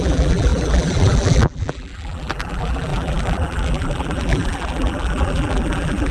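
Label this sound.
stream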